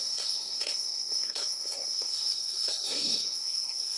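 A steady, high-pitched drone of crickets, with sharp pops from the open wood fire scattered through it.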